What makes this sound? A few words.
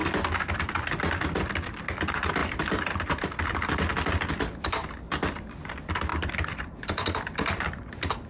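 car interior, keyboard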